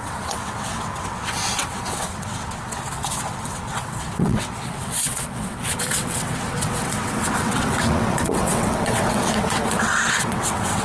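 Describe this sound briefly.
Handling noises from a metal Altoids tin and a knife sheath.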